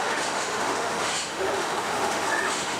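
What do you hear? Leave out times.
Big Thunder Mountain Railroad mine-train roller coaster running along its track, heard from inside a riding car as a loud, steady rattle of wheels on rail.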